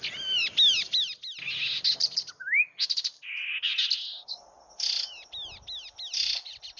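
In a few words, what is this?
babbler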